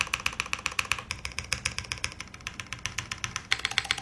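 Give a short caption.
Typing on a Martingale mechanical keyboard: plateless, top-mounted build with Gateron Summertime linear switches and GMK Foundation keycaps. A quick run of keystroke clacks.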